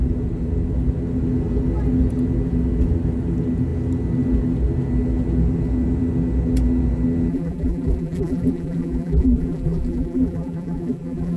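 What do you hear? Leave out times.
ATR 72 twin turboprop engines and propellers running steadily at low power as the aircraft taxis, heard inside the cabin: an even, pitched hum over a low rumble.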